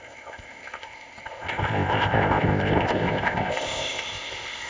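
Underwater, a scuba diver's exhaled bubbles from the regulator rush and gurgle past the camera housing for about two seconds, starting about one and a half seconds in, then fade to a softer bubbling over a steady underwater hiss.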